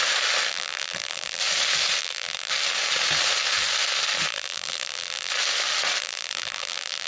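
Sliced vegetables (snow peas, onion, celery and bell peppers) sizzling as they are stir-fried in a hot non-stick pot: a steady hiss with scattered light clicks and scrapes of the spatula against the pot.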